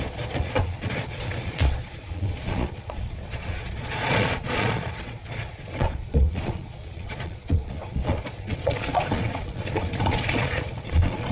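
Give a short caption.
Foam-soaked bath sponges squeezed by rubber-gloved hands in a metal basin of thick suds.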